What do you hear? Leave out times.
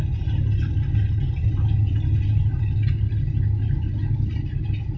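Steady low rumble of the container ship Wan Hai 302's engine as the ship passes close by, easing slightly over the stretch, with faint scattered ticks above it.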